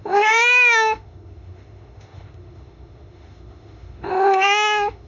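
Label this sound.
cat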